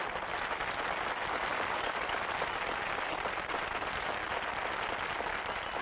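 A crowd applauding steadily, a dense patter of many hands clapping, in answer to the end of a speech.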